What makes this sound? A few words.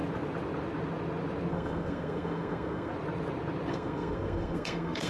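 machine hum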